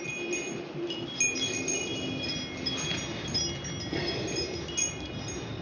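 Wind chimes ringing, many short high notes overlapping at random, with a sharp click near the end.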